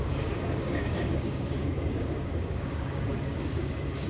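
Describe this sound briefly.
Union Pacific double-stack intermodal freight train rolling past close by: a steady, loud, deep rumble of the container well cars' wheels on the rails.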